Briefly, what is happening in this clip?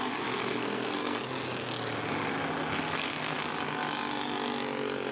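Dirt late model race cars' V8 engines running in a pack around a clay oval, their pitch rising and falling through the turns.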